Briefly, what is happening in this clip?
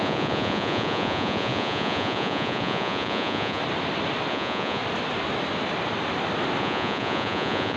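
Sea surf breaking and washing up over a flat sandy beach: a steady rushing.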